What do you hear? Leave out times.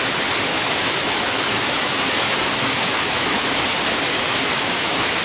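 Steady rush of flowing river water, an even, unbroken hiss of moving water.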